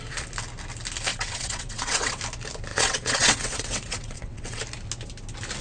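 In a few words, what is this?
foil wrapper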